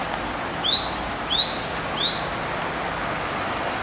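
A small songbird calling three times in quick succession, each call a short high note followed by a lower, upward-curving chirp, over a steady background hiss.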